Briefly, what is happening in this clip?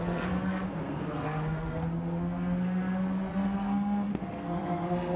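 Race car engines at speed on the track.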